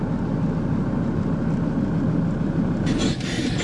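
Car engine idling, heard from inside the cabin as a steady low rumble. About three seconds in, a brighter, higher-pitched layer joins it.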